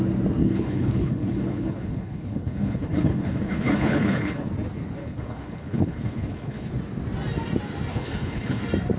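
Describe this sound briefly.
A bus driving along a road, heard from inside by an open window.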